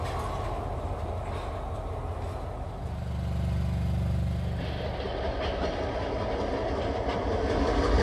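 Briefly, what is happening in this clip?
Diesel-electric road-switcher locomotive running slowly past with tank cars, its engine rumbling and the cars rolling over the rails.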